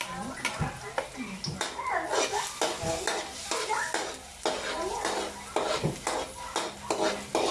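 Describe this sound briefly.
A metal spatula scraping and tapping against a metal wok in irregular strokes as minced garlic fries in hot oil with a steady sizzle.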